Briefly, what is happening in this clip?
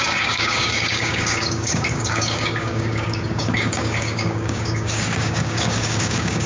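Salty turmeric brine drained from pickling mango pieces pouring out of a plastic jar through a steel colander into a steel bowl.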